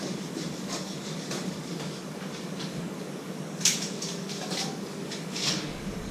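Light clicks and scrapes of a kitchen knife working small potatoes on a wooden cutting board, with two sharper knocks, the louder about four seconds in. A faint steady hum runs underneath.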